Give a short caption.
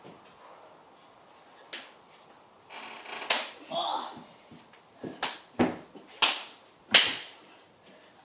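Sharp slaps and smacks from barefoot children play-fighting on a tiled floor, about nine hits spread unevenly.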